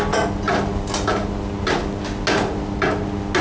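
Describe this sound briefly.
Footsteps on the rungs of a folding metal attic ladder.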